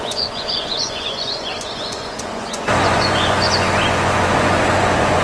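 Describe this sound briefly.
A few bird chirps over quiet outdoor ambience.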